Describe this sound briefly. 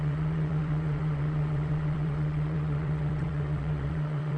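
Steady low electrical hum with an even hiss from the QCW pancake Tesla coil's driver power supply while its DC bus voltage is brought up; the coil itself is not arcing.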